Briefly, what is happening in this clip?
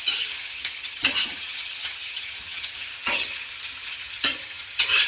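Sliced onions sizzling in hot oil in a flat black pan, stirred with a steel spatula that scrapes and clacks against the pan at irregular moments; the onions are being fried until golden brown.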